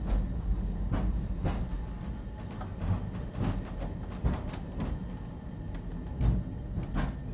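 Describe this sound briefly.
Great Orme Tramway car, cable-hauled, running down its track: a steady low rumble with frequent irregular clicks and rattles of wheels on rail.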